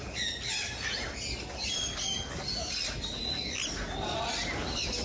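Sun conures squawking: a flock giving many short, high-pitched calls, one after another.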